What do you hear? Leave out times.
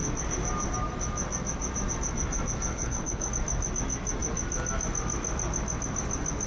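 A cricket chirping in a continuous high, fast-pulsing trill, faint and steady throughout.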